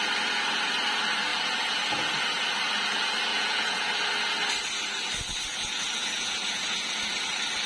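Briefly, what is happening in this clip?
Homemade disc sander running, with a small piece of wood held and sanded against the spinning disc.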